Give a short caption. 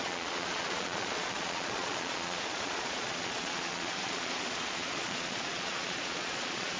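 Waterfall and the creek's rapids below it, a steady loud rush of water pouring and churning over rocks.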